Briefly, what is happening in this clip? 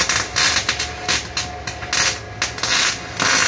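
MIG welder crackling and sputtering as it lays short spot and stitch welds on car body sheet metal.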